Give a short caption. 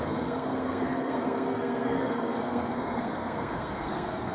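Electric ducted-fan power of a Horizon Hobby Su-30 radio-control model jet in flight on its landing approach.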